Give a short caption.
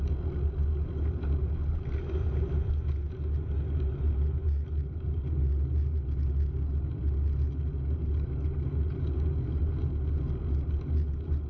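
Steady low rumble of wind and road noise on a moving handlebar-mounted camera.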